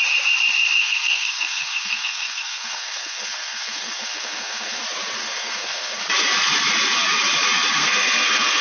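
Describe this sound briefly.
Large horizontal band sawmill cutting lengthwise through a big log: a steady high hiss of the band blade in the wood.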